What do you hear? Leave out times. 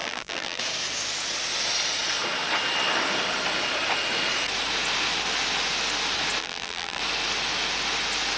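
Steady hiss of steam and running noise from South African Railways class 25 condensing steam locomotive 3511, with no exhaust beat.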